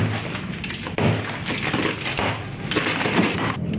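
Hammer blows knocking out the concrete and hollow-block wall of a tomb niche, with the masonry cracking and crumbling.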